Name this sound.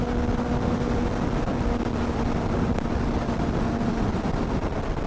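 motorcycle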